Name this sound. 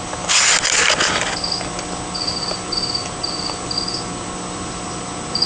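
cricket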